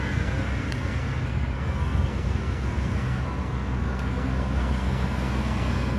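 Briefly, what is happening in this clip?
Road traffic heard from the roadside.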